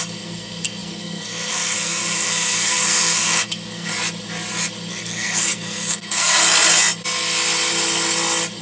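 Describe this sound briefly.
Wood lathe running with a steady hum while a gouge cuts the spinning chokecherry blank, a scraping, rasping hiss of wood being shaved that comes and goes with each pass.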